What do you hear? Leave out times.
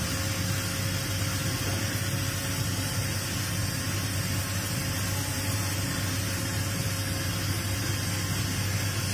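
Electric angle grinder grinding a rusty steel flange, a loud steady grind with a thin whine that holds one pitch.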